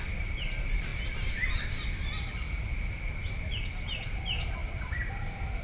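Outdoor insect chorus of crickets as a steady, high-pitched trill, with a bird giving short falling chirps, several in quick succession past the middle.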